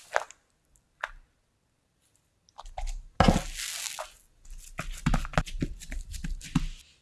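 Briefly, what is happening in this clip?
Stollen dough lifted and folded by hand over dried fruit and nuts on a marble counter.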